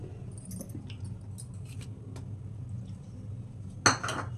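Steel kitchen utensils clinking against plates and bowls: a sharp click at the start, a few light ticks, then two loud metallic clanks close together about four seconds in.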